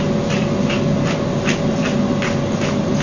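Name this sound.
pepper grinder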